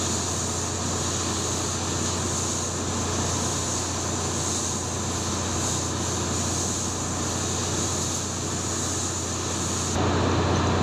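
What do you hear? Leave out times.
Steady, loud drone of ship engine-room machinery with a constant low hum.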